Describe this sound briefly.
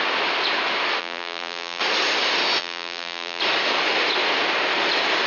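Container freight train hauled by an EF210 electric locomotive running slowly toward the listener: a steady noise of wheels on rail, with a few faint clicks.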